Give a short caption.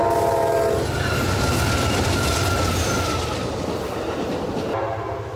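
Locomotive air horn sounding two long chord blasts.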